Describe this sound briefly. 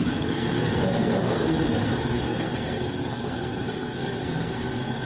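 Telescope and observatory machinery running with a steady mechanical whir and a high-pitched whine over it. It starts abruptly.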